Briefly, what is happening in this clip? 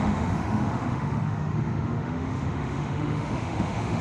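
A car drives past close by.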